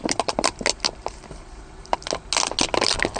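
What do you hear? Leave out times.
Plastic bottle of sunflower oil crackling and popping as it is poured into a van's fuel filler, in two irregular flurries of clicks.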